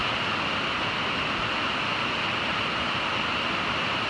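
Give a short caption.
Heavy rain falling on a metal roof, heard from inside the building as a loud, steady noise.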